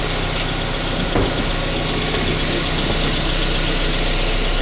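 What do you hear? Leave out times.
Toyota Yaris 1.3 16V four-cylinder petrol engine idling steadily.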